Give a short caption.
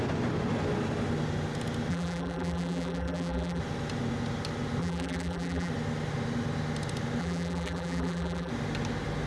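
A steady mechanical hum from machinery runs throughout, broken by a dozen or so short, sharp clicks from a click-type torque wrench on the cylinder head bolts: each click marks a bolt reaching its set torque.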